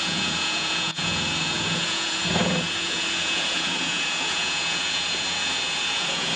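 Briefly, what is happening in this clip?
Electric drill spinning a paint-mixing paddle in a bucket of white paint, its motor whining steadily, with three momentary dips along the way. This is the paint being stirred to break down any lumps before painting.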